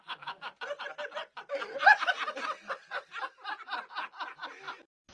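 A person laughing in a long, quick run of even 'ha-ha-ha' bursts, about six a second, loudest about two seconds in, breaking off near the end.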